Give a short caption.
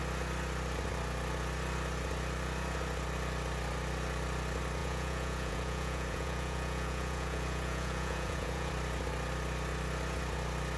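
Single-cylinder OHV small engine on a portable generator, running lean (starving for fuel.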